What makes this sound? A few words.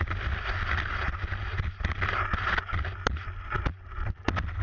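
skis on snow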